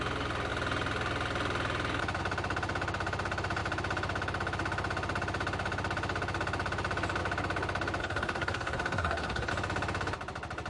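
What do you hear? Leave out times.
Mine machinery running loudly with a fast, even rattle.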